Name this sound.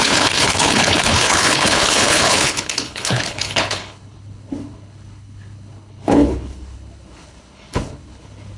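plastic bag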